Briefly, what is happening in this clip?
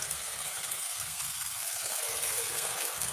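Rice and urad dal batter balls deep-frying in hot oil in a kadai: a steady, dense sizzle of bubbling oil as the balls puff up.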